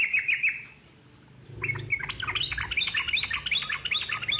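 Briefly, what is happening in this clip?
Yellow-vented bulbuls singing.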